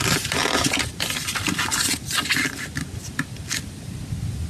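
Paper rustling as a CD booklet page is turned by hand, a crackly rush lasting about two and a half seconds, followed by two light clicks, then quiet.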